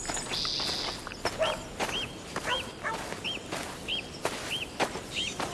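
A bird calling a short rising-and-falling chirp over and over, about two a second, starting about one and a half seconds in, over soft scuffing and footsteps in a farmyard.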